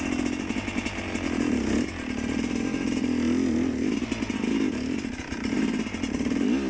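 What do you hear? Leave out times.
Two-stroke single-cylinder enduro dirt bike engine revving up and down under load on a steep loose climb. The engine note keeps rising and falling, with the throttle blipped and held.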